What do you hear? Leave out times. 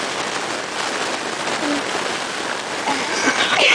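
Steady background hiss.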